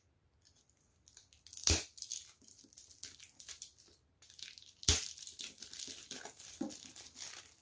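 Plastic shrink-wrap on a hardcover book being slit with a knife and torn and peeled off, crinkling and tearing. There are two sharp cracks, about two seconds in and about five seconds in, and steadier crinkling after the second.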